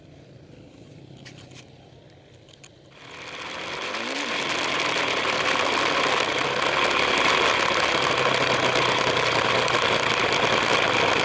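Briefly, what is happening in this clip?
Dirt bike engine heard from a handlebar-mounted camera while the bike is ridden.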